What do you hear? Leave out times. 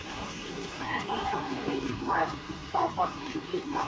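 Voices of people talking over a steady street hubbub.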